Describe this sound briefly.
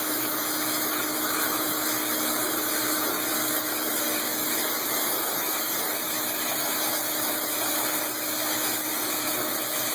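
Label printing press running steadily: a continuous machine noise with an even low hum as the printed label web feeds over its rollers.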